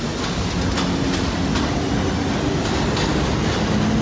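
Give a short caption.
Elevated subway trains: an R46 train pulling out, its wheels clicking over rail joints.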